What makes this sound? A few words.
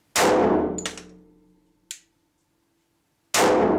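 pistol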